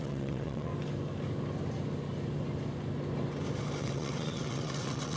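Tour boat's engine running steadily, an even low hum at one unchanging pitch, with wind hiss growing on top from about halfway through.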